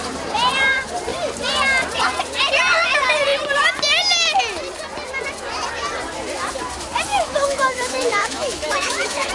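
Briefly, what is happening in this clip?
Crowd of children chattering and shouting.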